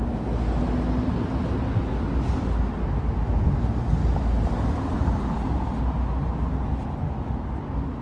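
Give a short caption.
A city bus engine running close by.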